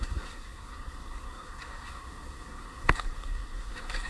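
Light water sloshing around a kayak on calm water, with one sharp knock about three seconds in and a small splash near the end.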